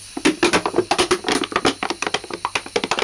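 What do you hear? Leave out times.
A plastic drink bottle crackling and popping as it crumples in on itself, sucked flat by a refrigerator compressor working as a vacuum pump.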